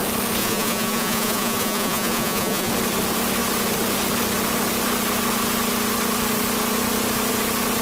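Hexcopter's electric motors and propellers running in flight: a loud, steady whine over an even rushing hiss, holding one pitch.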